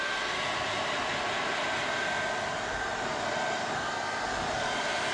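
Handheld hair dryer blowing steadily, a rush of air with a thin steady whine.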